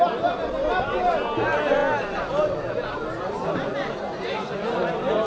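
Many people's voices talking and calling out over each other: indistinct crowd chatter around the cage.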